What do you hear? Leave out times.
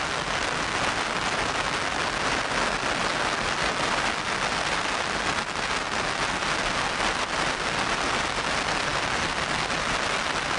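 Heavy rain falling steadily, an even, dense hiss with no let-up.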